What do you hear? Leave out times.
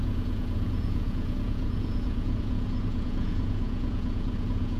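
Mercedes-Benz O405 city bus's OM447h horizontal six-cylinder diesel idling steadily while the bus stands still, heard from inside the passenger cabin.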